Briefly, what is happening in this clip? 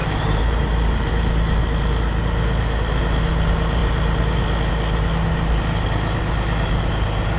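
1984 Peterbilt 362 cabover's diesel engine running as the truck is driven, with a steady high whine over the engine and its note shifting a few times.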